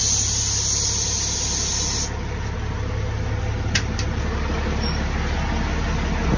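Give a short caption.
Heavy semi truck's low, steady rumble.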